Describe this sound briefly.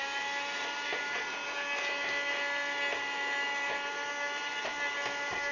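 Lidl SAS 7.2 A2 handheld cordless vacuum cleaner, running on its new fully charged lithium cell pack, switched on.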